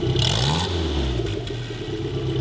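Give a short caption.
1962 Amphicar 770's rear-mounted British four-cylinder engine idling steadily, just started.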